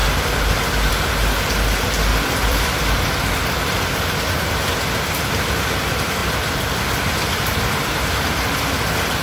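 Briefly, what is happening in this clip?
Steady, even background hiss with a fluttering low rumble underneath and no distinct events.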